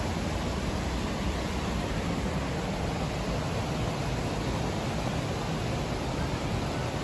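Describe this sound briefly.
Steady rush of white water pouring through a dam's floodgates and churning in the river below.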